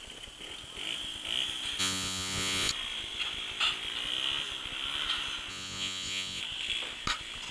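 An engine running at a distance, its pitch wavering up and down, with two sharp clicks: one about two and a half seconds in and one near the end.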